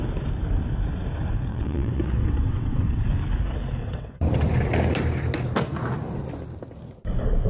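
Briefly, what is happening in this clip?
Skateboard wheels rolling on concrete with a steady rumble, broken by sharp clacks of the board popping and landing several times.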